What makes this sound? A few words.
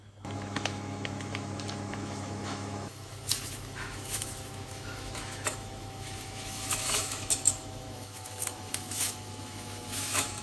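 cooking sounds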